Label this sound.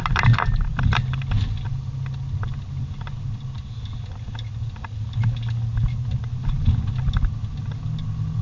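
off-road vehicle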